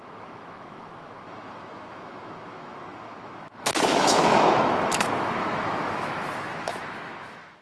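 A single shot from a Winchester SXP 20 gauge pump shotgun firing a Longbeard XR No. 6 turkey load, about three and a half seconds in. The report dies away slowly over the next few seconds.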